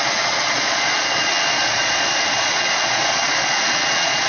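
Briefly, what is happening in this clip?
Steady whooshing of a 3D printer's cooling fan running while it preheats, with a faint steady high whine over it.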